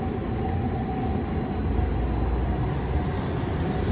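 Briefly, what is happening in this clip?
An Edinburgh Trams CAF Urbos 3 tram passing close by on its rails.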